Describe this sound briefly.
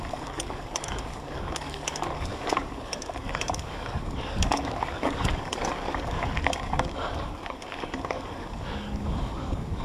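Mountain bike riding over a rough dirt trail: the bike rattles and knocks with irregular clicks over the bumps, over steady tyre noise on loose ground.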